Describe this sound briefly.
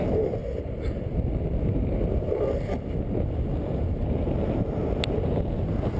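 Longboard rolling fast on asphalt.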